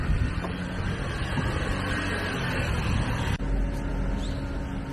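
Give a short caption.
Wind rumbling and buffeting on the camera microphone.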